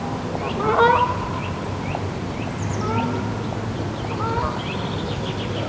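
Outdoor birdsong and bird calls: a louder, lower call about a second in and a weaker one near four and a half seconds, over many short high chirps, with a quick high trill near the end.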